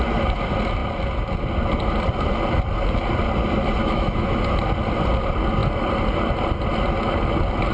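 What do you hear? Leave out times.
Steady rush of wind and road noise on the microphone of a camera mounted on a road bike's handlebars while riding.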